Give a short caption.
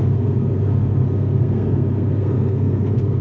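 Cabin noise of an ATR 42-500 turboprop airliner in flight: a loud, steady, low drone from its engines and propellers, heard from inside the cabin.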